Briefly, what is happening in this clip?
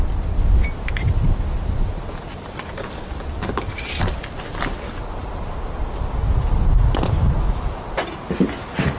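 Short flat steel bars (stainless printer rod and garage-door spring steel) clinking against each other as they are stacked by hand into a bundle, in scattered light taps and clicks.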